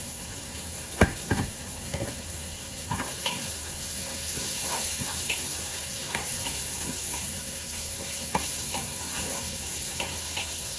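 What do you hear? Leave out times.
Sliced onions and cherry tomatoes sizzling in oil in a nonstick pot.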